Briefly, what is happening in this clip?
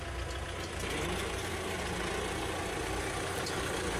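Kubota M6040SU tractor's diesel engine running steadily under load while pulling a disc plough through dry soil.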